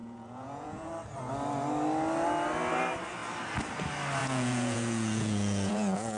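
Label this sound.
rally car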